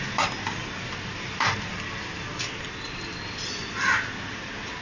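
Small screwdriver and screws clicking against the laptop's metal hinge and screen frame during screw fitting. There are two sharp clicks about a second apart, the second the loudest, then a fainter click and a soft knock near the end.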